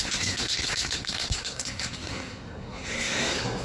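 Aerosol spray paint can being shaken: the mixing ball rattles in quick clicks for about two seconds, then a short steady hiss of spray near the end.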